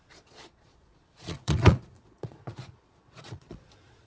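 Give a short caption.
Skateboard deck popping and landing.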